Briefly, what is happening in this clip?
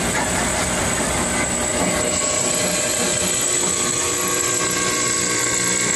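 A one-ton-per-hour ore-milling plant running steadily as quartz ore is fed through it, with a constant mechanical drone.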